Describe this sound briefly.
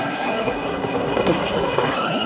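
Marunouchi Line subway train moving along the platform: a steady rush of wheel and motor noise with a few thin high tones coming and going.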